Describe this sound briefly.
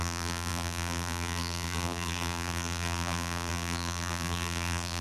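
Young waterfowl peeping: scattered short, high-pitched chirps, over a steady low background rumble.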